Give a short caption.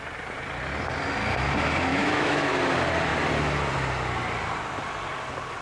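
A motor vehicle passing by.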